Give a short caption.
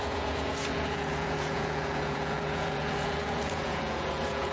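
Steady mechanical hum with a constant hiss and a few faint, irregular ticks.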